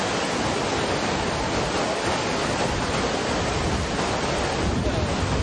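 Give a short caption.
A waterfall and swollen creek rushing: a steady noise with no distinct events.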